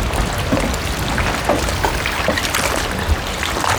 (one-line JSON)
{"title": "赤馬漁港, Xiyu Township - In the dock", "date": "2014-10-22 14:37:00", "description": "In the dock, Waves and tides\nZoom H6 +Rode NT4", "latitude": "23.58", "longitude": "119.51", "altitude": "8", "timezone": "Asia/Taipei"}